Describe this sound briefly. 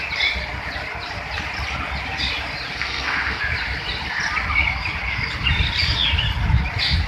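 Many birds chirping and calling over a steady outdoor hiss.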